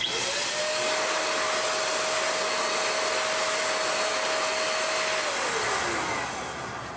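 Small handheld pet blow dryer (XPOWER) switched on: its motor whine climbs quickly to a steady pitch over a loud rush of air. About five seconds in it is switched off and winds down, the whine falling in pitch as it fades.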